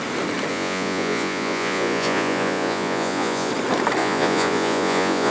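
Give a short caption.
Swollen, muddy river in flood rushing steadily past.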